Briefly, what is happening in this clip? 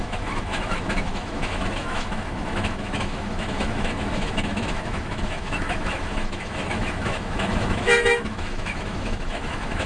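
Steady drone of a Hino RK8 bus's diesel engine and road noise heard from inside the cabin, broken by vehicle horn toots.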